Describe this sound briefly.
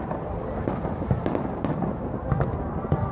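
Aerial firework shells bursting: a dozen or so sharp bangs at irregular intervals over a steady background noise.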